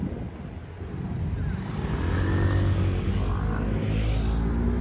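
Motor vehicle engine passing close by on the street, its rumble building from about one and a half seconds in and peaking a second or two later, then settling into a steady hum.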